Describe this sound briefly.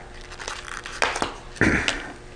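Clear plastic clamshell case of an M.2 SSD handled and opened by hand: a scatter of sharp plastic clicks and snaps with light crinkling.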